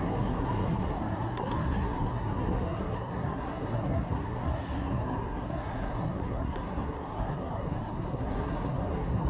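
Steady wind rush and road noise on a helmet-mounted camera's microphone while cycling, with motor traffic moving alongside.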